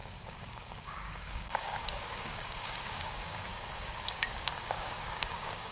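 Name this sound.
deep frying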